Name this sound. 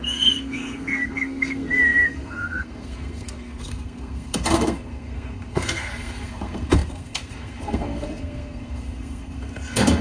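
footsteps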